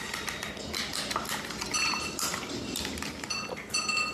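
Plastic spoon stirring a runny egg mixture in a ceramic bowl, clicking and scraping against the bowl in quick, irregular taps.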